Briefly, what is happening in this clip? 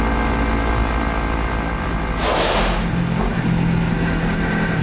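Honda CBR250RR's parallel-twin engine running under the rider, its pitch falling and rising several times as the bike slows and changes gear.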